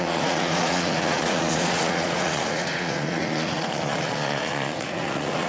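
Several racing kart engines running at high revs as the karts race past, a loud, continuous engine drone whose pitch rises and falls.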